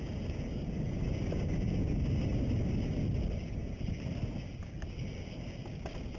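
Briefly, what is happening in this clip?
Wind rushing over a helmet-mounted action camera on a mountain bike descending a dirt trail at speed, with tyre rumble. It swells and eases as the bike speeds up and slows.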